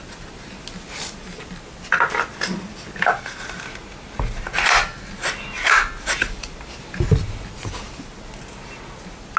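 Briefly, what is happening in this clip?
Irregular clicks, knocks and rubbing from handling a folding laptop stand as its arms are swung open.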